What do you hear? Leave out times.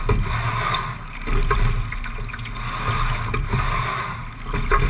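A single rowing scull rowed at a steady low rate of about 17–18 strokes a minute. Water rushes along the hull and swells with each stroke.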